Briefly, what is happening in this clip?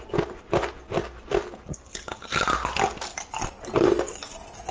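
A person chewing hard clear ice.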